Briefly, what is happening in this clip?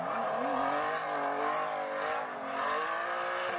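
BMW E36 drift car engine revving up and down again and again through a drift, with tyres squealing and skidding.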